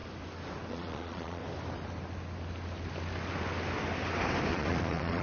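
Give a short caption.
Ocean surf breaking and washing up a pebble and cobble beach, swelling and fading.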